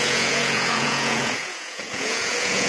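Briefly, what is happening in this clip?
Handheld electric jigsaw cutting through an MDF sheet.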